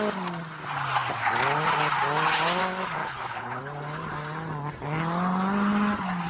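Drift car engine revving, its pitch dropping and climbing again several times, while the tyres squeal and skid.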